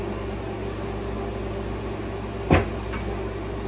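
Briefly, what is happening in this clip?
A steady machine hum holding a few fixed tones, like a household appliance or fan running.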